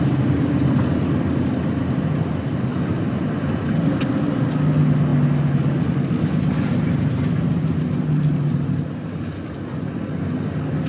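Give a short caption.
Heavy truck's diesel engine running on the road: a steady low drone over road noise.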